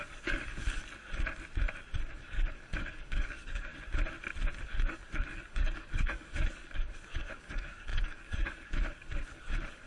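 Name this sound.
footsteps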